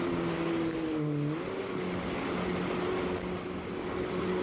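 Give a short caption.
Jet ski engine pulling a water skier up at full throttle.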